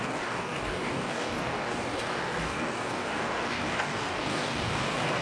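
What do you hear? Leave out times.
Steady heavy rain falling, with a few single drop ticks standing out now and then.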